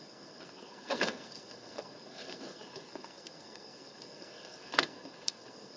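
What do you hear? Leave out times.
A stiff brush scrubbing the knobbly rind of whole jackfruits in short scratchy strokes, with the fruits knocking as they are shifted.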